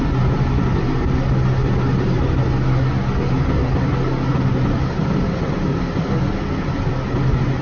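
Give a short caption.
New Holland 8080 combine harvester's diesel engine idling with a steady low hum.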